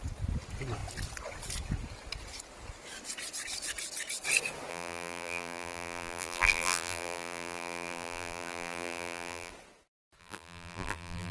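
Machete blade being sharpened on a wet river boulder: runs of quick scraping strokes of steel on stone, over the steady trickle of a stream. The sound drops out briefly near the end.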